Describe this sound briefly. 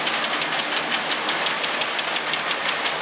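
Safety-pin wire-cutting machine running, feeding and cutting steel wire with a fast, even mechanical clatter that stays steady throughout.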